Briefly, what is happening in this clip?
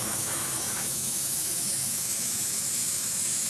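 Compressed-air gravity-feed spray gun hissing as it sprays paint, its air pressure turned down a little.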